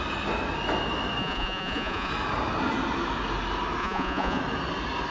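New York City subway F train pulling out of the station and running away down the tunnel: a steady rumble of the cars on the rails, with a high thin wheel squeal that fades after about two seconds.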